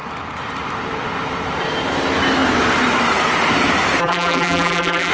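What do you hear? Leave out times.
Brightline high-speed passenger train passing at speed behind its Siemens locomotive.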